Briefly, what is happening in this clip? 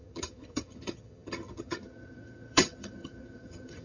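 Adjustable wrench working on the fitting of a gas stove burner's feed pipe, knocking against the steel stovetop: scattered short clicks and knocks.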